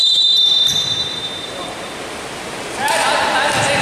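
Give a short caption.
Basketball game in a large echoing gym.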